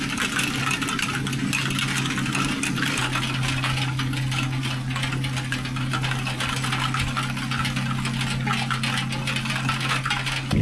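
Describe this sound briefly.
Light rain pattering as fine scattered drops, over a steady low hum.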